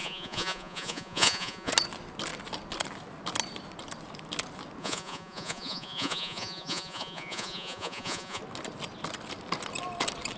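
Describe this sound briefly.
Pogo stick bouncing on asphalt: a run of short, irregular clacks and knocks as it lands again and again.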